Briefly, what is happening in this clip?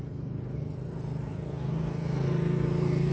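A motorcycle passes close by.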